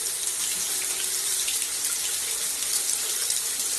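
Bathroom sink tap running steadily, its stream falling on a cat's head and into the basin.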